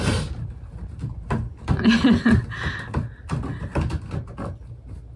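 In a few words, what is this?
cat scratching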